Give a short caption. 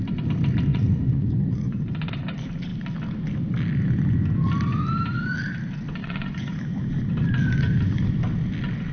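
Sound-designed alien forest ambience.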